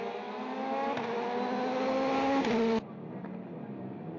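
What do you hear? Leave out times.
Rally car engines revving hard and dropping away, again and again, as the cars are driven through corners and gear changes. The sound changes abruptly a few times, at the joins between shots of different cars.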